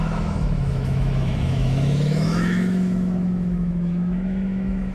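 A road vehicle's engine driving past, its pitch climbing about two seconds in as it accelerates, then holding steady.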